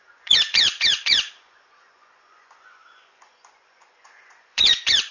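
Male Indian ringneck parakeet giving loud, shrill screeching calls: a quick run of four about half a second in, then two more near the end.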